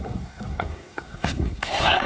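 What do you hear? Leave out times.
A few faint, irregular knocks and taps.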